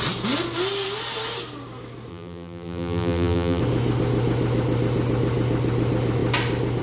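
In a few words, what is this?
angle grinder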